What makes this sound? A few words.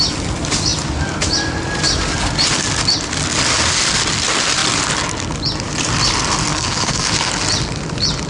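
rustling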